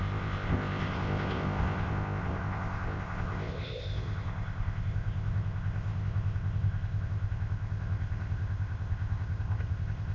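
1982 Yamaha XS400's air-cooled parallel-twin engine running at a steady, fairly constant speed while the motorcycle is ridden, heard as a dense low rumble.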